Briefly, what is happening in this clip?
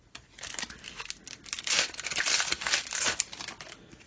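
A few soft clicks of trading cards being handled.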